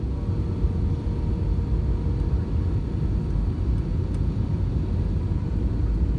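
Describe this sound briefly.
Steady engine and airflow rumble of an Airbus A320-200 as heard inside the cabin during the descent.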